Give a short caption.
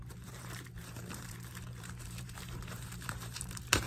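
Paper plant wrapping crinkling and rustling as it is handled and pulled off plants by hand.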